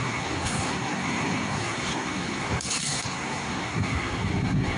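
Steady mechanical hum under a steel spoon layering cooked rice into a steel pot, with a few light clinks of the spoon against the metal, the clearest about three seconds in.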